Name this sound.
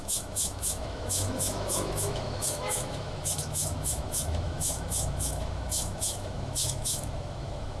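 scrubbing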